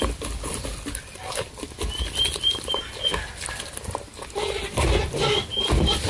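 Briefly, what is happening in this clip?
Goat eating wet squash and bread mash from a plastic bowl: chewing and slurping, with its muzzle knocking and scraping against the bowl.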